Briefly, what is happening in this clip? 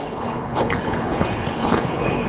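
People chewing and biting fried singaras, with a few sharp mouth clicks and smacks.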